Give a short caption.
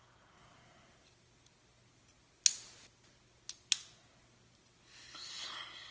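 Small plastic parts of a toy robot-kit gearbox clicking as they are pressed and snapped together by hand.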